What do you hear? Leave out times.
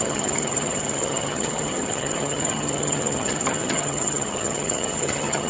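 A steady high whine over a faint hiss, with a few light metal clicks as a screwdriver works a screw on the head of a vintage animal hair clipper clamped in a vise.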